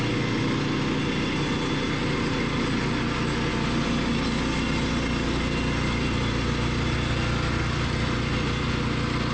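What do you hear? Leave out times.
Woodland Mills HM122 portable bandsaw mill running steadily, its gasoline engine driving the band blade through a stack of boards as it resaws them into stickers.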